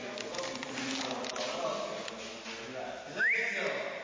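Voices talking in a large indoor hall, with a few sharp clicks in the first half and a short, rising high-pitched sound about three and a half seconds in.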